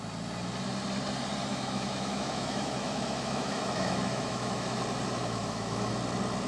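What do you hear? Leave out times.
JCB 3DX backhoe loader's diesel engine running and revving under load as the machine drives forward and pushes soil with its front loader bucket.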